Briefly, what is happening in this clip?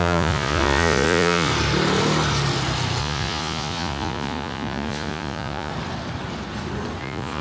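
A motor vehicle passing on a wet street.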